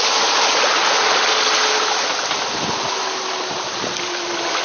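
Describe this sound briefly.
Water rushing and hissing along the hull of a 30-foot sailing yacht under way, swelling and easing as the waves pass.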